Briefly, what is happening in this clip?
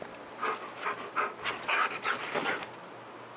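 Siberian husky making short whining, yippy vocal sounds.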